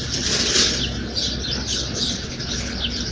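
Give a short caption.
Many small birds chirping in a busy chorus of quick, high notes, with a steady low outdoor background hum.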